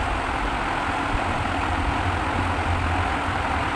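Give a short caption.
Steady low rumble and hiss of background noise, like a distant engine or a running fan, with occasional faint ticks.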